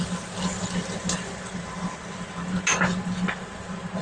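A spatula stirring beef in a nonstick frying pan, scraping and knocking against the pan with a few sharp clinks, the loudest about three seconds in.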